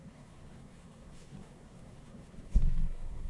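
Pen writing on paper in faint, scratchy short strokes. A low thump about two and a half seconds in is louder than the writing.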